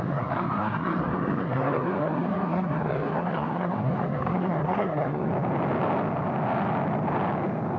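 Twin jet engines of an F-14A Tomcat at full power during a catapult launch from an aircraft carrier deck: a steady, loud rush of jet noise that holds level throughout.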